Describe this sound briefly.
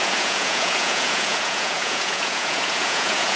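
Small waterfall: a fair trickle of water falling through undergrowth and splashing onto stones, a steady rushing splash.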